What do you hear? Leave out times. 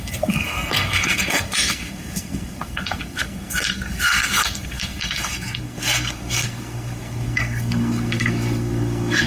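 Wooden jigs and shop parts being handled.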